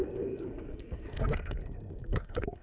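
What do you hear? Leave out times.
Muffled underwater sound of a camera under the sea: water sloshing and gurgling.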